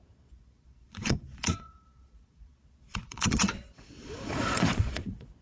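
Car seatbelt: sharp metallic clicks of the latch plate and buckle, two about a second in and a quick cluster near the middle. Then the webbing slides back through the pillar guide as the retractor reels it in.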